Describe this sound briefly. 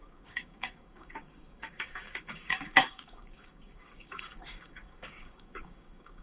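Light clinks and taps of dishes and utensils during a meal, scattered and irregular.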